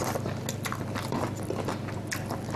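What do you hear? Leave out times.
Close-miked eating by hand: a person chewing mouthfuls of chicken curry and basmati rice, with many short sharp clicks and smacks throughout, over a steady low hum.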